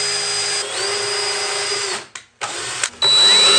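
DeWalt cordless drill/driver driving screws through a steel hinge into wood, its motor whining steadily. It runs in three stretches, with a brief dip about half a second in and a short break just past halfway, and the last stretch is the loudest.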